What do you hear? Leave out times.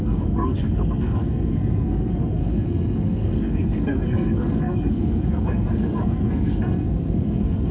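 Jet airliner cabin noise beside the wing-mounted turbofan engine: a loud, steady rumble of engine and rushing air with a low hum. Muffled voices come through at times.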